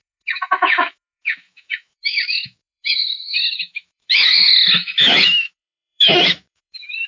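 Birds chirping and calling in a series of short separate calls, thin high chirps at first, then louder and fuller calls from about four and a half seconds in.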